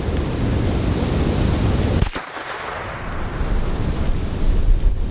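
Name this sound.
carbine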